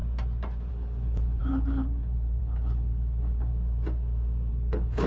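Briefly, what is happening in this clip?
Scattered clicks and knocks as a new condenser fan motor and its wiring are handled and worked into the fan bracket.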